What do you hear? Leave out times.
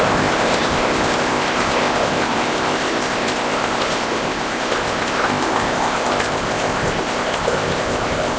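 Creek water running over a shallow rocky riffle, a steady rush of moving water close to the microphone.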